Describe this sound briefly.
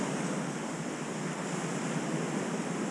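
Ocean surf washing steadily onto the beach, with wind on the microphone.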